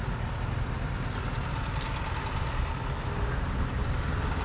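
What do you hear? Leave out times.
Traffic on a busy road: a steady rumble of passing motor vehicles, buses and motorbikes.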